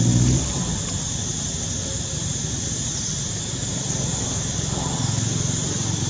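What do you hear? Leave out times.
Steady outdoor background noise: a low rumble of road traffic under a continuous high hiss.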